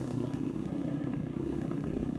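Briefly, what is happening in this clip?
YCF pit bike's single-cylinder four-stroke engine catching and idling steadily.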